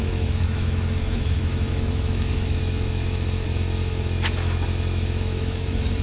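Wood-Mizer LT15 sawmill's engine running steadily, with a few sharp knocks about one and a half, four and a half and six seconds in.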